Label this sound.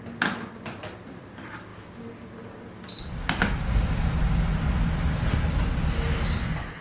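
snack crunching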